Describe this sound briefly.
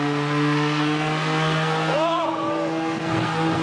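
Car engine held at steady high revs during a burnout, its rear tyres spinning and squealing on the concrete and pouring out smoke.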